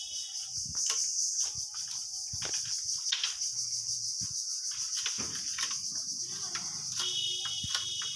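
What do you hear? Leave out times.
Bamboo strips being split and chopped with a knife against a wooden board: irregular sharp knocks and cracks. A steady high insect drone runs underneath throughout.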